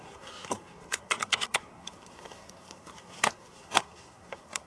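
Sharp plastic clicks, about a dozen in irregular clusters, from an Oregon CS1500 electric chainsaw's trigger and lockout being pressed while its motor stays silent: the saw won't run, and the owner fears its motor has burned out.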